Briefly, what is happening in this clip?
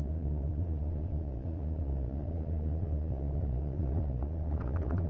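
Concrete mixer truck's diesel engine running with a steady deep rumble.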